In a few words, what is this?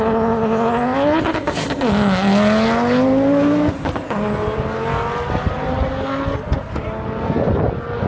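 car engine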